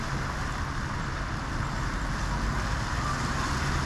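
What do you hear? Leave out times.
Steady outdoor wash of heavy rain and road traffic, with a low rumble underneath.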